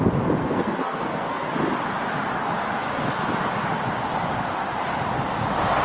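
Steady rush of motor-vehicle noise with wind buffeting the microphone, swelling louder near the end.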